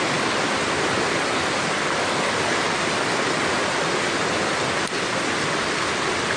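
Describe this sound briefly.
A stream running with a steady rushing sound.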